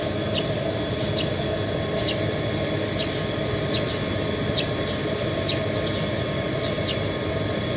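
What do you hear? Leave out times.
Outdoor ambience: a steady low rumble like distant traffic.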